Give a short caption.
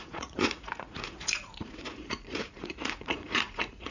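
Close-miked eating of raw carabinero shrimp.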